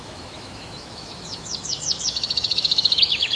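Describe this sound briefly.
Birds singing: a steady run of chirps and warbles.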